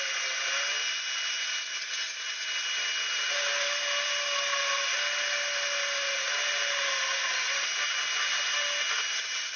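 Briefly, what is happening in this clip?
Milling machine spindle running an end mill through steel, plunging and traversing in a slot cut. A steady high whine runs throughout, and a lower cutting tone comes and goes as the cutter bites.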